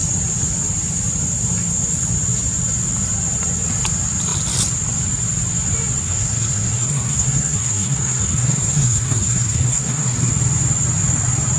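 Steady high-pitched insect drone over a low rumble, with a faint click near the middle.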